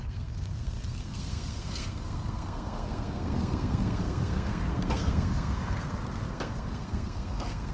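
Hash browns sizzling on a Blackstone flat-top griddle as they are turned with a metal spatula, with a few short scrapes and clicks of the spatula on the steel, over a steady low rumble.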